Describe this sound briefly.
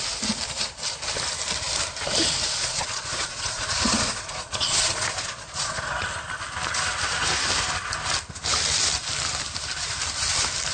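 Footsteps crunching through dry rice stubble and squelching in wet mud, with the straw rustling and crackling in an irregular patter.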